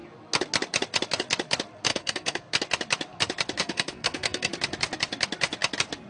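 A MAXONE hand-operated food chopper's plunger is struck over and over, its blades chopping the food inside with a fast clicking clatter. There are about eight strokes a second, in several short runs, starting about half a second in and stopping near the end.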